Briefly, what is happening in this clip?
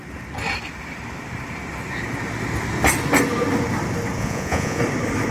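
A Nuremberg U-Bahn train passing close by, wheels clicking sharply over rail joints a few times.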